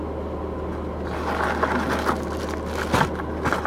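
Crinkling and rustling of a yellow padded mailer being torn open and its contents pulled out, starting about a second in, with one sharp crack of the packaging about three seconds in.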